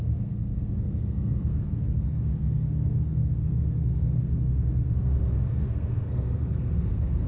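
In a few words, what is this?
bus engine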